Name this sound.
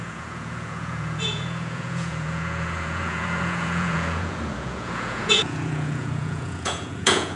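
metal parts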